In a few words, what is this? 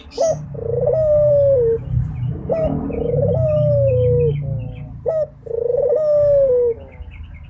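dove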